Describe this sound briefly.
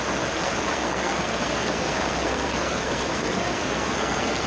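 Steady rushing of shallow river water running over rocks, an even, unbroken rush with no distinct events.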